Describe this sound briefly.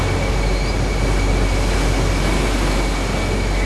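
Ambient soundscape: a steady, deep rumbling noise with a thin high tone held steady above it and faint sustained low notes beneath.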